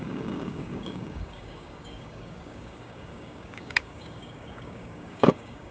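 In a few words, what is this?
insect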